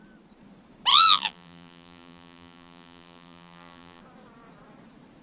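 Northern lapwing giving one loud call about half a second in that rises and then falls in pitch, with a short second note right after it. Fainter calls can be heard now and then over a steady low hum.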